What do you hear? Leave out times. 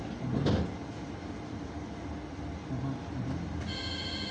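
Hannover TW 6000 tram heard from inside while running on its track: a steady low rumble.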